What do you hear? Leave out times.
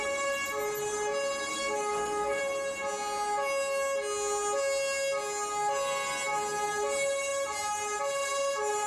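Two-tone siren of a fire brigade command car on an emergency run, switching steadily back and forth between a high and a low note over traffic noise.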